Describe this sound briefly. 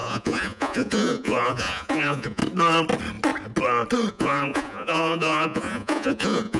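A man beatboxing: rhythmic mouth-drum sounds mixed with sung, wavering vocal tones in short pulses.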